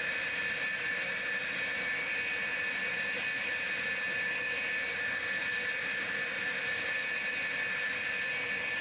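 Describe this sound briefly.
F-4F Phantom II's General Electric J79 turbojets idling on the ground after a cartridge start: a loud, steady high whine over a rushing hiss.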